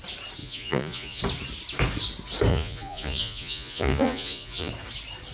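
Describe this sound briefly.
A few scattered knocks and thumps, with faint bird chirps behind them.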